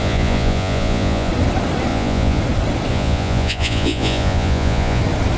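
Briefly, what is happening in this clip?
Sea waves breaking and washing over a rocky shore, with wind buffeting the microphone as a heavy low rumble.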